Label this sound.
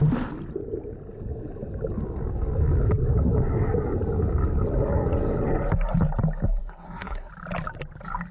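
water splash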